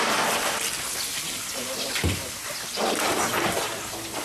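Knife cutting into the thick skin of a giant ocean sunfish: a few short, sharp scraping strokes, with one dull thump a little over two seconds in.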